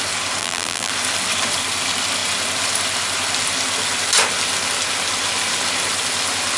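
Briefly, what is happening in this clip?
Potatoes, shimeji mushrooms and minced meat sizzling steadily in a frying pan, with a few sharp clicks of wooden chopsticks against the pan as the food is turned.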